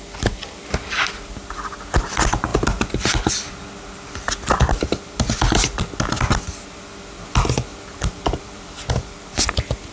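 Computer keyboard keys clicking in several short bursts of typing, with pauses between the bursts.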